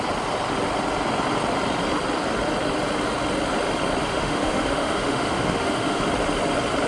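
Motorcycle engine running steadily while riding at moderate speed, a constant hum under a steady rush of road and air noise.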